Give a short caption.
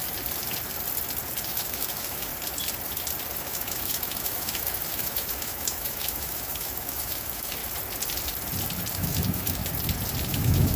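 Heavy rain falling steadily on pavement and ground, a dense hiss of many small drop impacts.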